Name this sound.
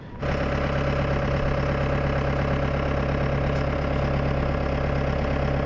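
tractor engine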